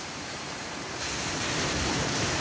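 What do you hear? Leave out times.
Surf washing onto a beach in slow swells.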